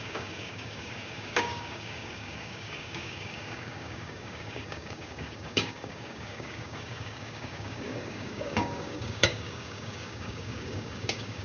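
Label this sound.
ladle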